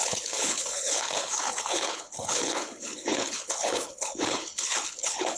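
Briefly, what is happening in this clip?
Crushed ice being bitten and chewed close to the microphone: a rapid run of crisp crunches.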